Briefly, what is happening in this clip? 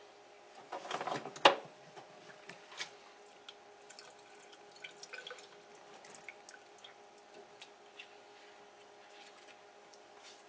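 Wet handling sounds of a raw flounder on a wooden cutting board: scattered clicks, taps and drips.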